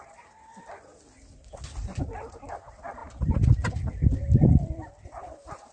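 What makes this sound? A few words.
rooster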